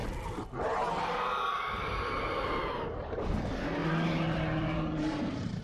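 Film dinosaur roars: a long, loud, rasping roar about half a second in, then a lower, steadier roar from about three and a half seconds in. A couple of short thuds come just before the first roar.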